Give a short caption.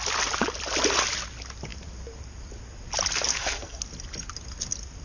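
Hooked fish thrashing and splashing at the water's surface beside a canoe, in three short bursts of splashing.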